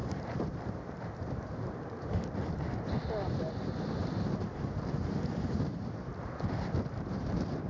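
Strong gusty wind of about 30–40 knots buffeting the microphone, a loud, uneven low rumble.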